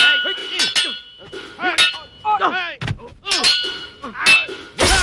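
Swords clashing in a fight: a rapid run of sharp metal clangs, a dozen or so, many of them ringing on briefly, with shouts in between.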